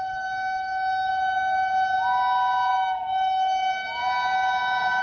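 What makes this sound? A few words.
train horn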